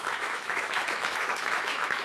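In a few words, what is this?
audience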